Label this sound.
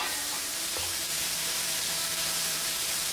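stir-fry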